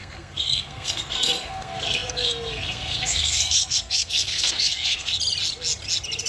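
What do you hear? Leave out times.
A flock of caged budgerigars chirping and chattering continuously, a dense stream of short, high-pitched calls.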